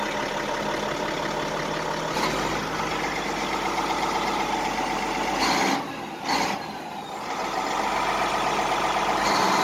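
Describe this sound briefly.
CAT D8 bulldozer's diesel engine running, heard from inside the cab.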